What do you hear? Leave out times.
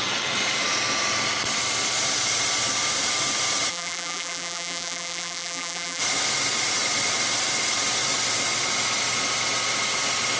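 Car engine idling with a vacuum hose pulled off the intake manifold vacuum line.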